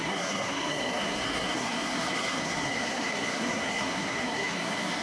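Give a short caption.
London Overground Class 378 electric trains: one pulls away with a traction-motor whine climbing in pitch.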